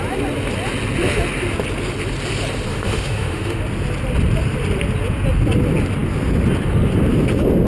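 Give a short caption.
Wind rumbling on the microphone of a camera carried outdoors, with faint voices of the crew talking in the distance.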